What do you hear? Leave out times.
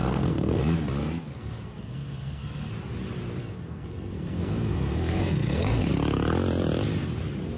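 Racing ATV (quad) engines revving hard and shifting up and down as the quads climb a hill, passing one after another; each pass swells and fades, with several in a row.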